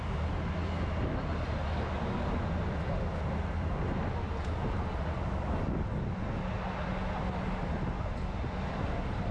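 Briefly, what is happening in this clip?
Tour bus engine running with a steady low drone under a constant rush of traffic and street noise, heard from the bus's open upper deck, with wind on the microphone.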